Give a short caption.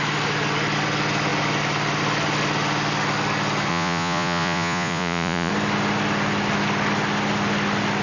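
Ford 351 Windsor V8 of a jet boat running hard under way, loud and steady, with the rush of wind and water.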